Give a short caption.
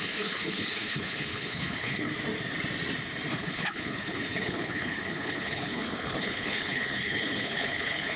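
A small narrow-gauge diesel locomotive and its short train of wagons moving slowly round curved track, with a steady low running rumble.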